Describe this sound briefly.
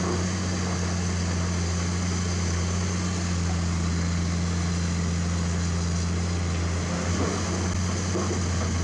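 Komatsu PC210 hydraulic excavator's diesel engine running steadily under working load, a constant deep hum that holds throughout.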